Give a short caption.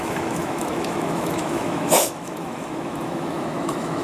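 Soft eating sounds: rice and chicken being mixed by hand on a plate and eaten, with faint scattered clicks over a steady background hum.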